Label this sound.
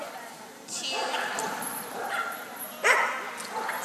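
dog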